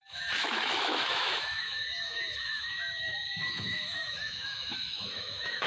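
A cast net thrown onto river water, landing with a splash about a second in. A steady high tone runs underneath, and there is a second brief splash near the end.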